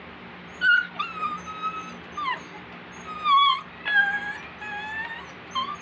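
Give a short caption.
Puppy shut in a wire cage whimpering.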